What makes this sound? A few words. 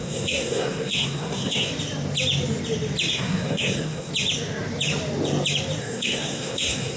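chirping animal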